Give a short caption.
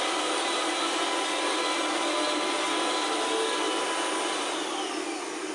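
Handheld electric mixer fitted with a prototype DISA beater (two counter-rotating, non-coaxial rotors) running steadily, its beaters working a glass bowl of white mixture.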